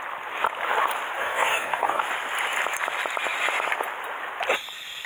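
Sea water washing against a rocky shore, with a sharp knock about half a second in and a run of short clicks a little later. The sound cuts off abruptly near the end.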